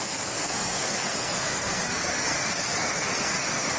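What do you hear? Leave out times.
Small woodland waterfall and stream pouring over rock ledges.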